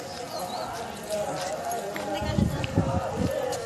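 Footsteps on a loose stony path with people's voices in the background; from a little past halfway, a run of heavy low thumps on the microphone becomes the loudest sound.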